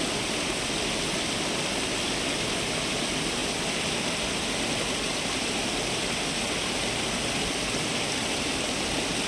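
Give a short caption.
Fountain water splashing and falling steadily, an even rushing hiss that does not change.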